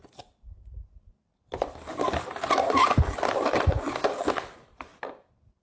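Plastic cups being slid and shuffled across a tabletop: a rapid, irregular scraping and clattering for about three seconds, with a few light taps before and after.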